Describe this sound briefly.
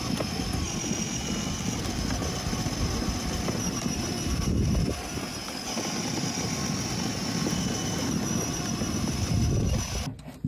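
Battery-powered toy ride-on jeep rolling steadily on asphalt: the rumble of its plastic wheels and the hum of its motor, with two brief louder low rumbles.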